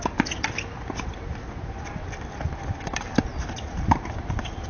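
Tennis balls pocking off racquets and bouncing on a hard court during a doubles rally: a series of short, sharp knocks at irregular spacing, several in the first second and more between about three and four seconds in.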